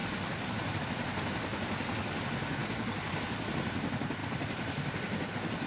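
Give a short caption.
Boeing CH-47 Chinook twin-turbine tandem-rotor helicopter running on the ground, both rotors turning, with a steady high whine over the rotor noise.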